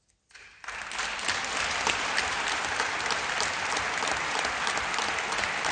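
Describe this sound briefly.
A moment of near silence.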